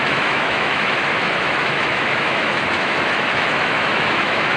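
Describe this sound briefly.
Heavy downpour: a steady, dense hiss of rain pouring onto a concrete yard.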